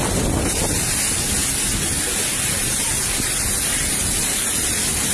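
A vehicle driving through floodwater on a street: a steady rush of water spray thrown up by the tyres, over a low rumble of engine and road noise.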